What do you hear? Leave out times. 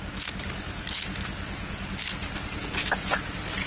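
Scissors snipping grass and greens into small pieces.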